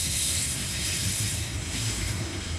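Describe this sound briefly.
Double-stack intermodal freight train passing.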